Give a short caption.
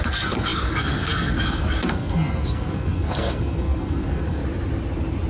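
A few sharp clicks and knocks of a screwdriver prying plastic trim pins loose around a car's cowl.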